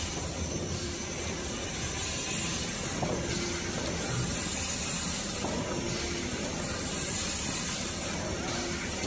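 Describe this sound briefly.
Automatic band saw cutting machine for maxi toilet tissue rolls running: loud, steady mechanical noise with a hiss.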